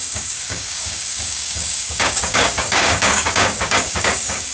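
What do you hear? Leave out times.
Food sizzling steadily in a frying pan.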